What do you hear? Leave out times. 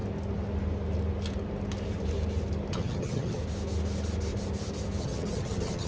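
Hand sanding of an oxidised plastic car headlight lens with P800 sandpaper, rubbed in rapid back-and-forth strokes.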